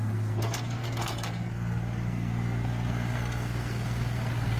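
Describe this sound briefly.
Takeuchi TB235 compact excavator's diesel engine running steadily while its boom, arm and bucket are worked and the machine swings.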